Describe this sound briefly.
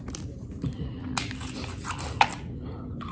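Clear plastic fortune cookie wrapper crinkling as it is torn and peeled off.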